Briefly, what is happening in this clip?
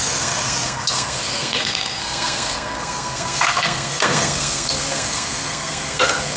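Pneumatic impact wrench running on the snowplow mounting-bracket bolts, tightening them: two long runs.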